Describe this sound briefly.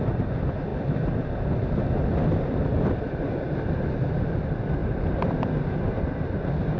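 Passenger train running on the rails, heard from aboard: a steady rumble of wheels on track with a few faint clicks.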